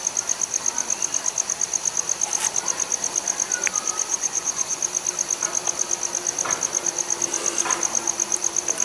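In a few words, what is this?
cricket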